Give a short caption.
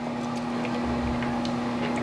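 HHO gas torch rig, fed straight from an electrolysis generator through a water bubbler, running while its flame cuts into an aluminium drink can: a steady low hum with an even hiss and light scattered ticks.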